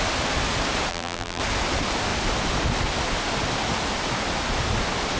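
River in full flood rushing over rapids and falls: a steady, even rush of white water.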